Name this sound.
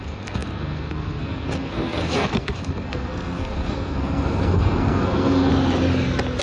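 bus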